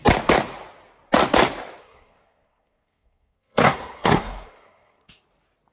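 Pistol shots in three pairs of double taps: two quick shots, two more about a second later, then after a gap of about two seconds a final, slightly more spaced pair. Each shot cracks sharply and rings off briefly.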